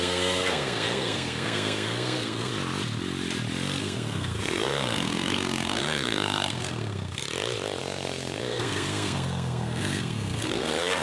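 MRF 140 TTR pit bike's 140 cc four-stroke single-cylinder engine being ridden hard. It revs high at first and drops, then climbs and falls in pitch over and over as the throttle is opened and closed.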